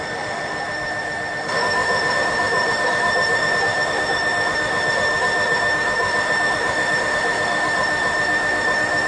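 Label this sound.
diesel locomotive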